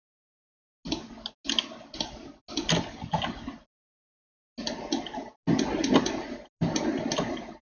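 Computer mouse and keyboard clicking in short bursts, each burst cut off abruptly with silence between.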